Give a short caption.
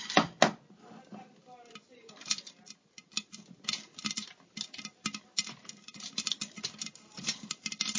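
Popcorn kernels popping in a lidded stainless steel pot, a dense, irregular run of sharp pops against the lid and pot.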